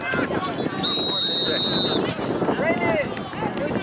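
A referee's whistle blowing one long, steady blast of just over a second, starting about a second in, over voices calling across the field.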